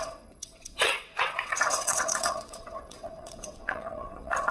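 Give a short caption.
Many glass marbles rolling down a carved wooden wave slope, clicking and rattling against the wood and against each other in a dense, uneven clatter.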